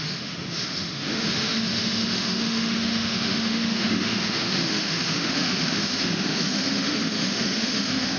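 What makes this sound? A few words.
motocross bike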